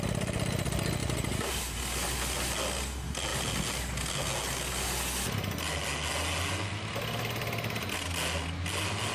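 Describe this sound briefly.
Crawler-mounted pneumatic rock drill rig hammering a blast hole into rock: a dense, continuous percussive noise over its running engine.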